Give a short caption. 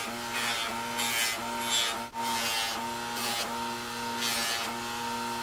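Bench grinder with a buffing wheel running with a steady motor hum.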